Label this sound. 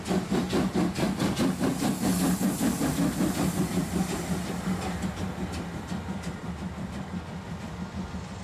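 steam locomotive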